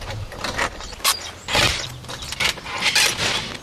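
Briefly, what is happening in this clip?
Doorknob lockset being worked by hand: the knob turned and let go, the latch clicking in and out several times with small metallic rattles.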